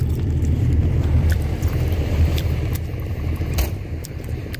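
A steady low rumble throughout, with a few sharp clicks and taps, likely dishes and food containers being handled.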